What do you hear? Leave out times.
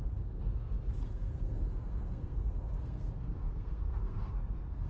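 Wind buffeting the camera microphone: a steady, rough low rumble throughout.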